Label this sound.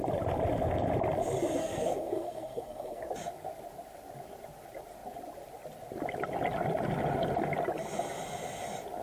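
scuba bubbles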